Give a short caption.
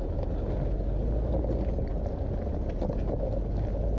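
An SUV driving slowly over a rough gravel and rock track, picked up by a camera mounted on its side: a loud, steady low rumble from the engine, tyres and shaking body.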